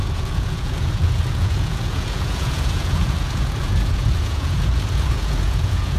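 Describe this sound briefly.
Car cabin noise while driving in heavy rain: a steady low engine and road rumble with an even hiss of rain and wet tyres.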